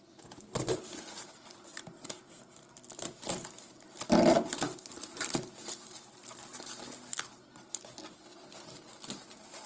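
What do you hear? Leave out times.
A cardboard shipping box being unpacked: flaps opened and packing paper rustled, crumpled and torn in irregular bursts.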